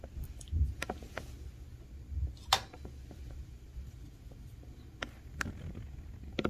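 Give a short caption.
Scattered light clicks and soft knocks from a 1976 Smith Corona Super-G manual typewriter being handled, about half a dozen in all.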